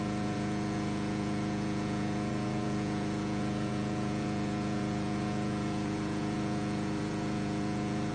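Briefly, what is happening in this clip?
Lawn mower engine running steadily.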